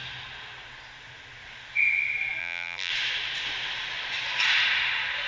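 Ice hockey skates scraping and carving on the rink ice as play starts off a faceoff, with a louder hard scrape about three-quarters of the way through. About one and a half seconds in, a single short whistle blast sounds just before the skating.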